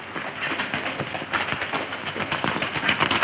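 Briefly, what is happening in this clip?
A few scattered light knocks.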